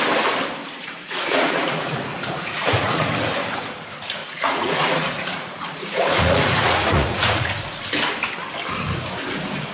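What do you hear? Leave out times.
Paddle strokes from an inflatable boat in still water.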